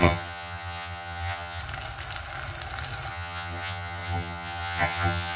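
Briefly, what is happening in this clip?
Sliced onion topped with grated garlic and ginger sizzling in hot oil in a pot.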